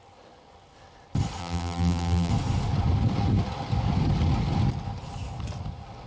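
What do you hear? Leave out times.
Wind buffeting a handlebar-mounted action camera's microphone as a road bike rolls along.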